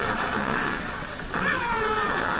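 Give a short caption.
Sitcom studio audience reacting to an on-screen kiss.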